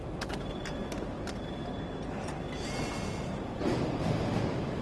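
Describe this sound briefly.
Handheld nutrunner tightening a bolt in a car's engine bay.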